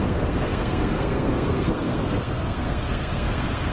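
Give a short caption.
Engine of a moving vehicle running at low speed, with a steady road and wind rush.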